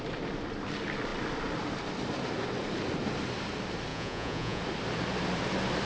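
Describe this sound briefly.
Four-wheel-drive utes driving slowly through a shallow muddy water crossing: water splashing and washing around the tyres over the running engines.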